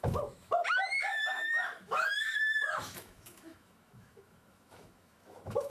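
A person screaming in a high pitch: a string of short shrieks, then one long scream about two seconds in, and more screams near the end.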